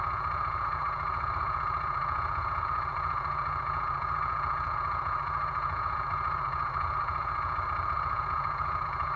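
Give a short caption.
Hyosung GD250N (Exiv 250N) motorcycle's single-cylinder engine idling steadily in neutral while the bike stands still.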